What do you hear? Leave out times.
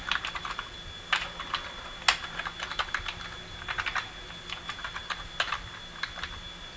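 Computer keyboard typing in short runs of keystrokes.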